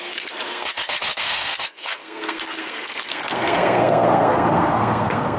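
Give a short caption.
Red cordless impact wrench running in short bursts, its rapid hammering clicks backing out the bolts that hold a steering bell crank to a truck frame.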